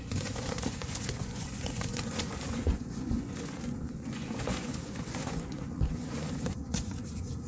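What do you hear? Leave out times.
Soft handmade slabs of dried red dirt crumbling and breaking apart in wet hands, with continuous crackling, scattered sharp clicks and crumbs pattering into a basin of water.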